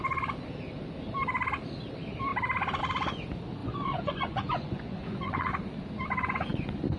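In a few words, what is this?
turkey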